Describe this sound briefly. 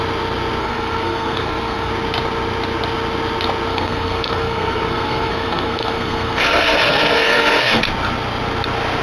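A steady hum with faint, irregular clicks.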